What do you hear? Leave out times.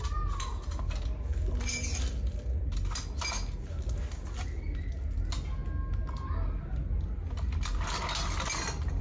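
Stainless-steel knives clinking and scraping against a metal rotating knife stand as they are slotted in and moved.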